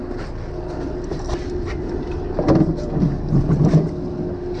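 Boat engine running steadily with a low hum, water splashing against the hull. A few muffled voices come in around the middle.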